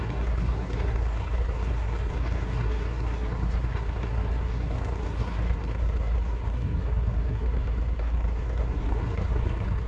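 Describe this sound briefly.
Massey Ferguson 250's 2.5-litre three-cylinder diesel engine running steadily under load, pulling a two-furrow mounted plough through the soil.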